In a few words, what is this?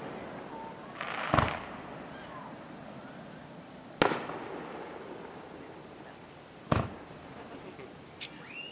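fireworks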